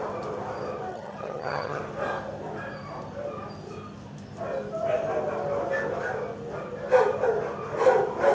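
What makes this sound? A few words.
dog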